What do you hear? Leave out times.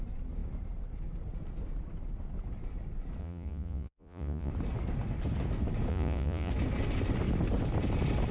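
Vehicle engine and tyre noise on a dirt road with wind on the microphone.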